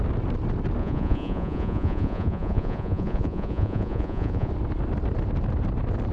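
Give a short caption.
Wind buffeting a motorcycle-mounted action camera's microphone at riding speed, with a Royal Enfield Himalayan's single-cylinder engine running underneath. The sound is steady and unbroken.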